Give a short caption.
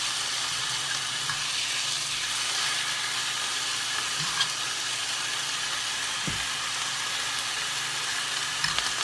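Chicken frying in a skillet.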